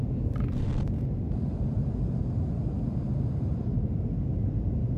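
Steady low rumble of a moving vehicle, with a brief clatter of clicks about half a second in.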